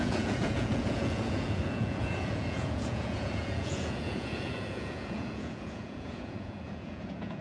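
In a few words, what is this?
freight train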